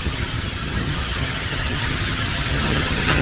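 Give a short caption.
Road traffic on a wet street, with a steady low rumble and tyre hiss.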